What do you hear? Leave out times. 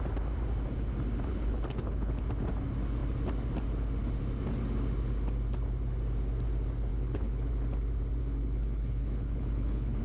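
Motorcycle riding at steady road speed: a steady engine drone with wind and road noise over a camera mounted on the bike.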